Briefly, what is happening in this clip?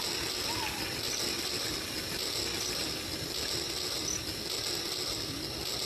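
Toy electric train running along its track, with a steady motor hum and uneven clicking from the wheels on the rails. Birds chirp in the background, mostly early on.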